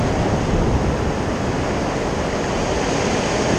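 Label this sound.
sea waves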